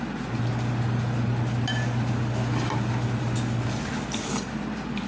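A metal spoon clinks twice against a dish, with a brief ring each time, among a few fainter clicks of eating. A low steady hum runs underneath and stops a little before the end.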